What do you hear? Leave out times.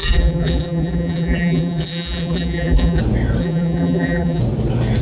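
Metal knife and fork clicking and scraping against a ceramic plate while chicken is cut.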